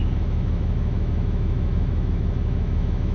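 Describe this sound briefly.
KiHa 40 diesel railcar standing at a station with its engine idling, a steady low hum.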